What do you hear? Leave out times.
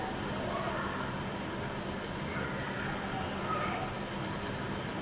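Steady hiss from a Wilesco D10 toy steam engine's fuel-tablet-fired boiler as its water comes to the boil with the valve closed and pressure building, with faint squeaks and a few sharp clicks.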